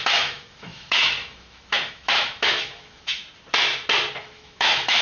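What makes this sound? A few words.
knocking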